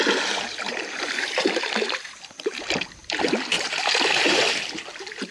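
Water splashing in irregular bursts, with quieter gaps between them: a hooked redfish thrashing at the surface beside the boat.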